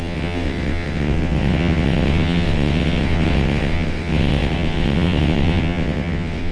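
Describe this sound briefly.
Wind buffeting the microphone of a camera carried through the air on a tandem paraglider flight.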